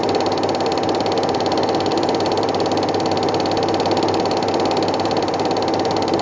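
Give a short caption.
Home-movie film projector running: a steady, rapid mechanical clatter of the film advance with a constant motor whine.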